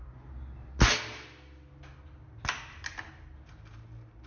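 A gas-ram (gas-piston) air rifle, a CBC Nitro X 1000 in 5.5 mm with a 70 kg gas ram, fires one shot about a second in: a sharp, loud crack that rings out briefly. A smaller sharp knock and two light clicks follow about two seconds later.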